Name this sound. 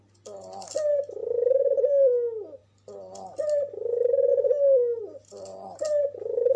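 dove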